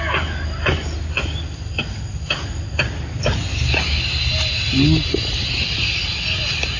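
A young macaque chewing and smacking on ripe mango, with sharp wet clicks about twice a second that stop about halfway. A steady high buzz then sets in.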